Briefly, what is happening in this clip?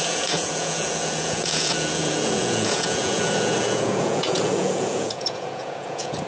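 Hand tools and small steel strips clinking and scraping against a steel block as the metal is bent with pliers: scattered light metallic taps.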